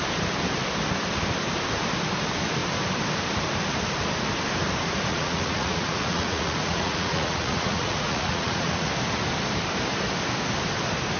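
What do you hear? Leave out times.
River waterfall and rapids: whitewater pouring over rock ledges in a steady, unbroken rush.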